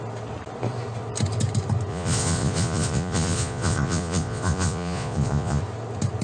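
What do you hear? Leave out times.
Rapid light taps and clicks of gel food-colour bottle tips dabbing onto paper towels laid over aluminium foil.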